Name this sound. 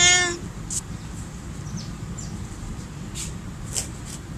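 cat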